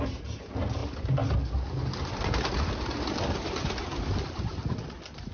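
A flock of domestic flying pigeons flapping their wings as they rush out of a rooftop loft and take off, with irregular wing thuds and a dense rustle of many wings.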